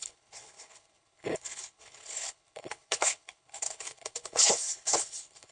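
Card stock being handled, with faint rustling at first, then a run of short sharp clicks and brief scrapes from about halfway through as scissors are brought to the sheet to cut off its corners.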